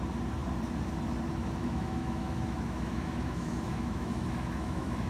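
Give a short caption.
JCB 3DX backhoe loader's diesel engine running steadily as the backhoe digs.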